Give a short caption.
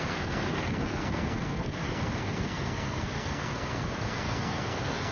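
Steady road and traffic noise heard from a moving vehicle among motorcycles and cars, with a low engine hum underneath.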